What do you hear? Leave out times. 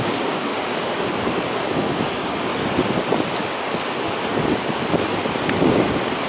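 Wind buffeting the microphone outdoors.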